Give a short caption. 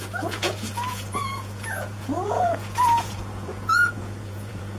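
Four-week-old Anglo Wulfdog puppies yipping and whimpering as they play-fight: a string of short, high squeaks and yelps.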